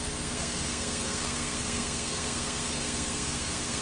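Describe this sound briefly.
Steady hiss with a faint low hum beneath it, unchanging throughout: the noise floor of an old video-tape field recording.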